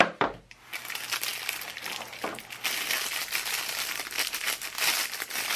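A sharp knock just after the start, then clear plastic wrapping crinkling steadily as it is handled and pulled off a folding pocket knife.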